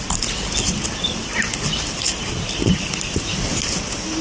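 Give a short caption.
Crochet hook working single crochet stitches in fabric yarn: faint, irregular little clicks and rustles as the yarn is hooked and pulled through.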